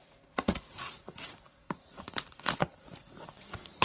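Paper and cardboard packaging being handled as a box is opened: a string of sharp crackles, rustles and tearing sounds, loudest about a second in and just before the end.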